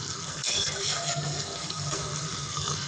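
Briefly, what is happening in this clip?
Fish-egg pakoras deep-frying in hot oil in a kadhai, a steady sizzle, with a few short scrapes and clinks of a steel slotted spoon against the pan as the pieces are turned.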